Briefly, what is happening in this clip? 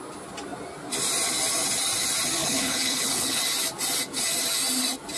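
Wood lathe running with a mulberry bowl on it.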